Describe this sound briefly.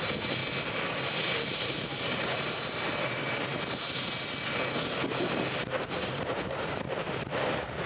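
Jet funny car's turbine engine spooling up.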